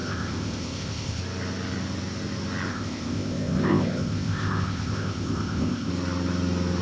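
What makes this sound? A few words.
gunshot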